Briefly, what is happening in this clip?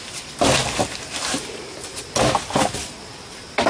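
A blade chopping on wood.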